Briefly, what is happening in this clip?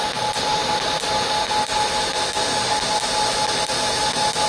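Pulsed TIG welding arc on stainless steel tube, a steady hiss with a constant whine.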